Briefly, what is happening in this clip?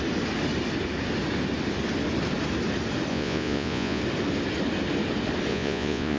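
Norfolk Southern freight train of hopper cars rolling past, a steady low rolling noise of steel wheels on rail.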